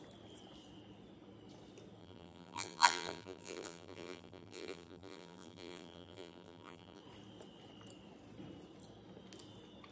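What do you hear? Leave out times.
Rice being mixed by hand on a steel plate.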